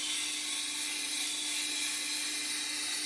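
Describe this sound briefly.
Tormek sharpening machine's motor running with a steady hum.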